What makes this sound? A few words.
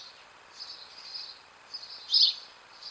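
bird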